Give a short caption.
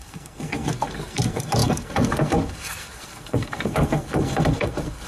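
Irregular metal clinks, knocks and scrapes as a car's driveshaft is worked into the front wheel hub and the brake disc and hub assembly is handled, coming in clusters with short pauses between.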